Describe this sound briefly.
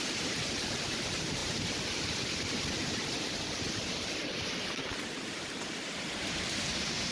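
Heavy rain pouring steadily in a thunderstorm, swelling in waves several times.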